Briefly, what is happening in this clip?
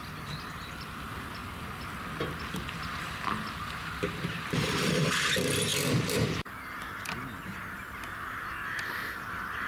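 Outdoor ambience of many birds calling together, a dense chatter of short calls.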